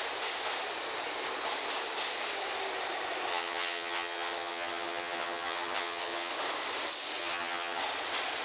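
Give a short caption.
New York City subway R62A train pulling into an underground station. Its wheels rumble and clatter over the rails as the cars pass, and a whine falls in pitch as it slows.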